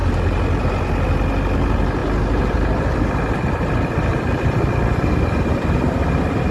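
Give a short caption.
Bus engine and road noise heard from inside a moving bus: a loud, steady low rumble with a faint high whine.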